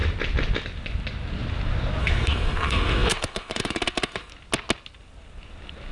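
Paintball markers firing in scattered shots, then a fast string of about a dozen shots a little after three seconds in, followed by a few single shots.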